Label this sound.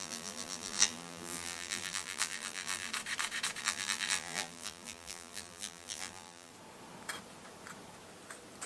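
sanding pad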